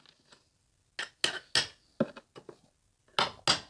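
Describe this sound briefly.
Steel SDS chisel bit chipping hardened dot-and-dab plaster adhesive out of a hole in a plasterboard wall: sharp dry clinks in quick groups of three or four, with pauses between.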